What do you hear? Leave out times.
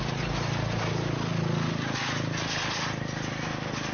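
Road traffic: a car-carrier truck's engine running as it drives past, with small motorcycle engines alongside.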